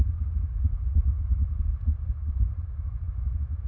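Wind buffeting the microphone: a heavy, unsteady low rumble that rises and falls with the gusts, over a steady faint hiss.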